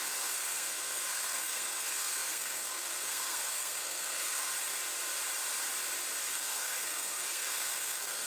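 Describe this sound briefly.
DeWalt DWE7492 10-inch jobsite table saw running steadily, with the whine of its universal motor, while it cuts MDF blanks on a crosscut sled.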